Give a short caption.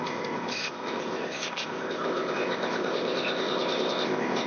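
Hand ratchet clicking on bolts at the front of a Ford 5.0 Coyote V8, near the water pump: a few single clicks.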